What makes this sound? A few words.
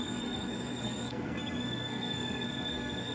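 air polisher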